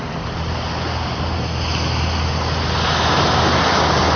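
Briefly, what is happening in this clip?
Small waves washing onto a sandy shore.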